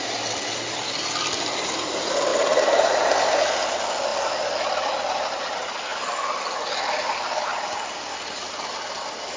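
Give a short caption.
HO-scale model train running along the track, heard from the camera riding on it.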